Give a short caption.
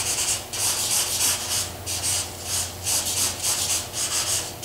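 A drawing pencil rubbing and scratching across paper in quick repeated strokes, each a short hiss with a brief gap between, as lines are sketched and gone over.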